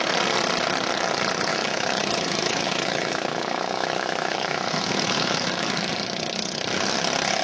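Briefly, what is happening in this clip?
Several go-kart engines running together as a pack of karts races, a steady overlapping buzz.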